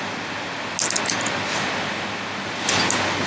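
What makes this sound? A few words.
computer mouse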